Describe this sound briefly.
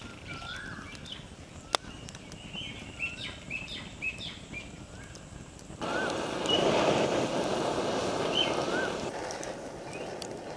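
Wood fire crackling under a coconut roasting in its husk.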